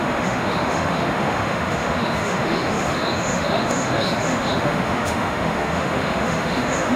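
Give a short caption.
Small birds chirping.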